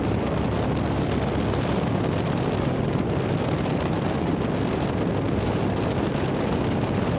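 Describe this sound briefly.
UTV engine running steadily under way, with wind rushing over the microphone.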